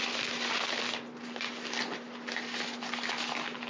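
Rustling and crinkling of a trekking pole's black fabric carrying bag being handled, in uneven bursts, with a steady low hum underneath.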